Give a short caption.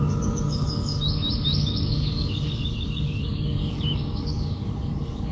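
Small birds chirping in quick repeated runs of short notes over a steady low hum and held tones, the whole bed slowly fading out.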